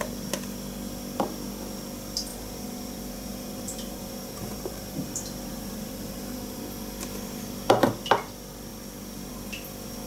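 Sunflower oil poured from a bottle into a metal tablespoon and tipped into a dry frying pan: faint trickling and dripping with small clinks of the spoon, and a louder cluster of knocks about seven and a half seconds in, over a steady low hum.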